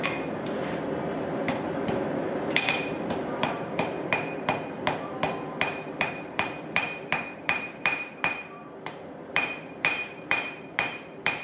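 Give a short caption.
Hand hammer striking a red-hot mild-steel bar on an anvil, knocking the corners off the hook's arm and cleaning up its taper.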